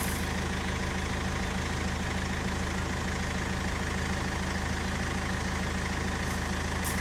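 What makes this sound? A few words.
engine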